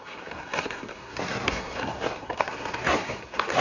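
Rustling and crinkling of a white perforated plant-wrapping sleeve as it is handled and pulled off a plant, in irregular bursts.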